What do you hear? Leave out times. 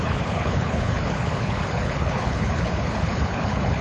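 Wind buffeting the microphone.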